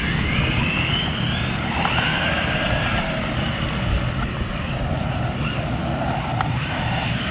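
Electric motors of two 4WD RC cars, a Reflex 14B buggy and a Blackout XTE Pro monster truck, whining as they race, the pitch rising and falling with the throttle.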